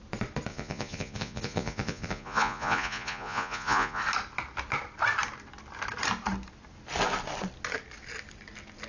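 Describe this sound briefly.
ASMR trigger sounds of hands on product packaging: rapid tapping and scratching.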